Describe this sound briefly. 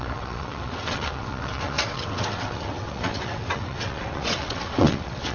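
Brunswick A-2 bowling pinsetter cycling: a steady low motor hum with scattered clanks and clicks as the pin deck and sweep move and pins are handled.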